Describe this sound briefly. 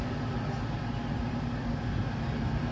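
MAN TGS 26.320 garbage truck's six-cylinder diesel engine running.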